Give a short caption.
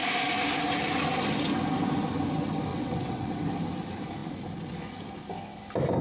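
Water poured into a hot pan of sautéed mung beans, spices, onions and garlic, hissing and sizzling loudly.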